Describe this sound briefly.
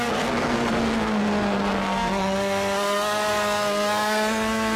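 Onboard sound of a Star Mazda formula car's Mazda rotary engine at racing speed.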